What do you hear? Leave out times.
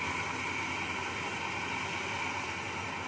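Rice combine harvester running steadily while it cuts rice, with engine and machinery noise throughout.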